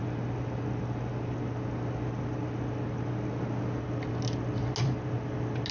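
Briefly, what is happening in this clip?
A steady low hum.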